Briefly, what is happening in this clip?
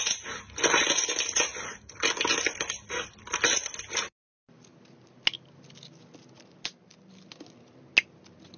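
A hand squeezing and pressing glossy slime.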